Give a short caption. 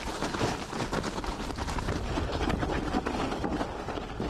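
Mountain bike descending a steep rocky trail: tyres crunching and rattling over loose rock and gravel.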